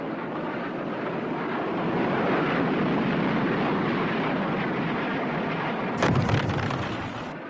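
Jet aircraft roar, a dense rushing noise that swells and then fades away, with one sudden blast about six and a half seconds in.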